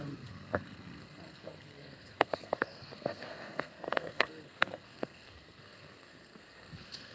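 Scattered sharp clicks and knocks, most of them in the middle few seconds, over a quiet outdoor background with faint distant voices near the start.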